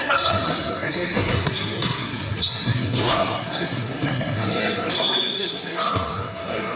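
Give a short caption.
Basketball game sounds in a large echoing gym: a ball bouncing on the hardwood court, short high sneaker squeaks, and players' indistinct voices calling out.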